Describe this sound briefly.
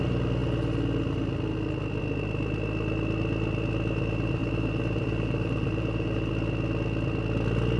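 Huina RC wheel loader running and pushing dirt, its motor whine rising and falling in pitch again and again as it speeds up and slows.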